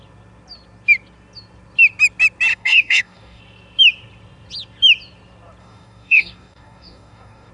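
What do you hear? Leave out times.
Ospreys calling.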